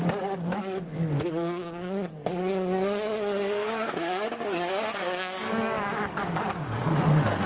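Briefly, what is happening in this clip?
Turbocharged four-cylinder rally cars, among them a Peugeot 208 T16 and a Mini, driven flat out in several short passes. The engines rev hard, and their pitch climbs and drops again and again through gear changes and lifts.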